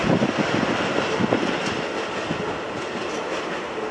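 JR Central KiHa 85 series diesel train passing close by and running away, its rumble fading steadily. A few wheel clacks over rail joints come in the first second and a half.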